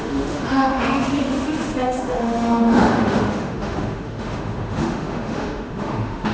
SEAM Werkstattstudio, concert pause, foyer ambience, students talking
(Sony PCM D50)